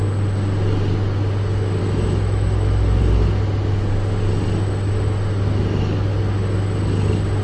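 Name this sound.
hum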